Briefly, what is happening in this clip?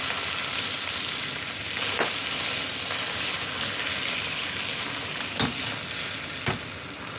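Beaten egg sizzling in a hot square iron tamagoyaki pan.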